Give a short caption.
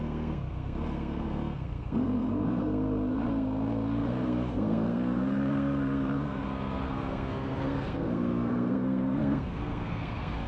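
Off-road motorcycle engine being ridden, revving up and easing off over and over: its pitch climbs.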